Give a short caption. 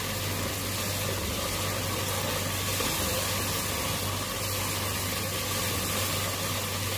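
Onions and grated carrots with freshly added tomato paste sizzling steadily in oil in a pot, stirred now and then with a wooden spatula.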